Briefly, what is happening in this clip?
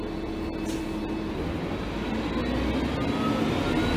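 Gillig Phantom transit bus's Cummins ISL diesel and Voith automatic transmission pulling away and accelerating.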